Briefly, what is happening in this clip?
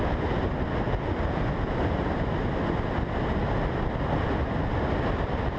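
Steady, loud rush of wind over a car's roof-mounted camera microphone at track speed, mixed with the car's engine and tyre noise.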